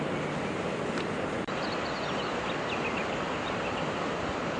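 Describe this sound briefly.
Steady rushing noise.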